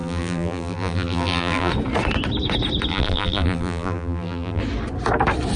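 Paper pages of a large picture book rustling and flapping as they are turned and opened out, with short clicks about two seconds in and again past five seconds, over a low steady background rumble.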